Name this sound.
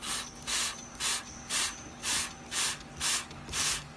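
spray bottle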